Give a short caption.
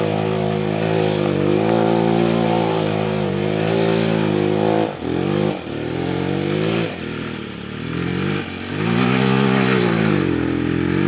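Bashan 250 quad's 250 cc engine revving hard as it is ridden.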